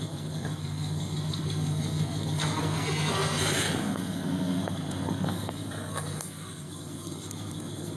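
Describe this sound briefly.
A 4x4 truck's engine running steadily at low revs as the truck crawls over a rocky trail, with occasional sharp knocks.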